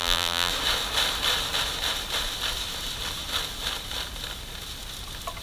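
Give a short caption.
Threshed hard red winter wheat being poured and shaken through a plastic crate screen into a plastic tub: spells of rustling and hissing of grain and chaff on plastic.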